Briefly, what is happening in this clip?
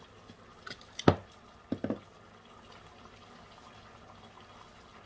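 Pot of pork adobo simmering on the stove, a faint steady bubbling, with a few sharp knocks.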